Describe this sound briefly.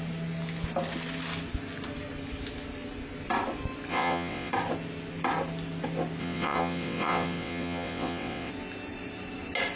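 Long slicing knife cutting cucumber on a wooden board.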